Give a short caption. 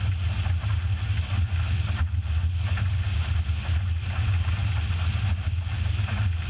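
Motorboat running under way: a steady, loud low rumble of engine and passing air with no change in speed.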